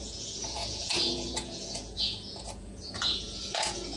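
Sharp clicks and knocks of a cut plastic bottle being handled: one loud click about a second in, and the loudest knock near the end as the bottle is set down on a stone countertop.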